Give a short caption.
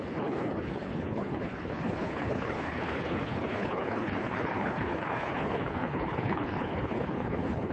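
Steady rush of wind over a moving camera's microphone on a road ride, mixed with the noise of traffic passing on wet tarmac.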